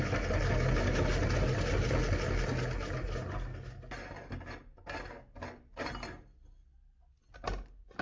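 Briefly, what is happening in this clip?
Motor-driven meat grinder, turned by a belt and a large pulley wheel, running steadily with a low hum as its auger crushes dry biscuits through the cutting plate.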